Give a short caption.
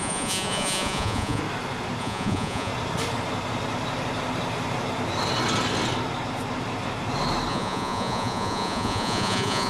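Vintage open-cab fire truck's engine running as it drives through town, with road noise.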